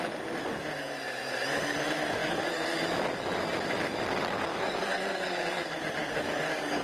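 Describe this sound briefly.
Multirotor drone's electric motors and propellers buzzing loudly, heard from the drone's own onboard camera.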